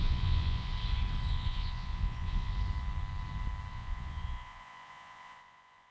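Distant low rumble of a Falcon 9's Merlin first-stage engines during ascent, weakening steadily and dying away about five seconds in.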